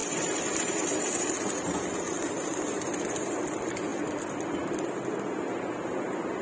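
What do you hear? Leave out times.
Hot tempering oil with fried onions and red chili sizzling on the surface of a pot of beef nihari. The sizzle eases quickly after the first moment and settles into a steady low sizzling simmer.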